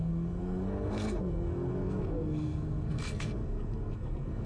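2021 Ferrari Roma's twin-turbo V8 accelerating, its pitch rising and then dropping sharply twice, about one and two seconds in, at quick upshifts before running steady. Heard from inside the cabin over tyre and road noise.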